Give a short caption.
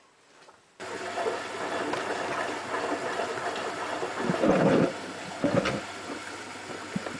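Hotpoint Ultima WT960 washing machine filling.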